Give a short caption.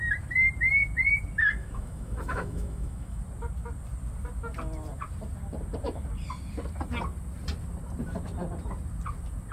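Chickens clucking.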